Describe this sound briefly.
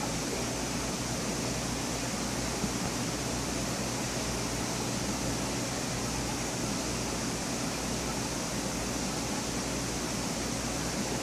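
Steady rush of circulating water with a low hum, typical of a reef aquarium's pumps and filtration, unchanging throughout.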